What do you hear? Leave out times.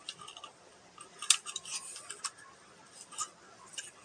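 Light clicks and small clatters of metal dissection instruments and plastic pieces being handled and set down in a plastic kit tray.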